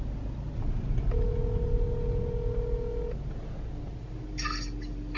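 Phone ringback tone heard through the phone's speaker: one steady ring lasting about two seconds, over the low rumble of the car.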